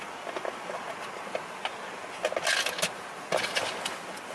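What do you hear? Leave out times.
Sporadic clicks and knocks of plastic steering-column trim and shifter parts being handled and snapped back into place.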